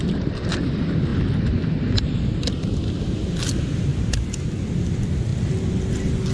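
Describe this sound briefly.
Mussel shells clicking and crackling at irregular moments as gloved hands pull clumps of mussels off the rocks, over a steady low rumble.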